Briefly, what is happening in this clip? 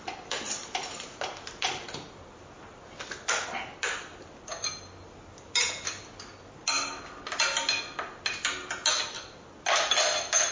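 Hand tools and loose metal parts clinking and clanking against a 2JZ engine's turbo and exhaust-manifold hardware as the twin-turbo setup is worked loose.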